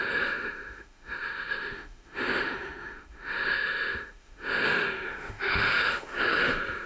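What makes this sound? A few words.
breathing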